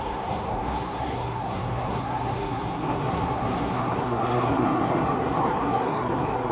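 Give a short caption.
Kawasaki Nippon Sharyo C751B metro train running, heard from inside the carriage.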